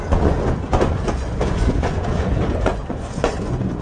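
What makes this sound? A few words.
train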